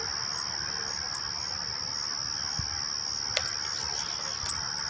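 Crickets trilling steadily at one high pitch, with two short clicks in the second half, the later one louder.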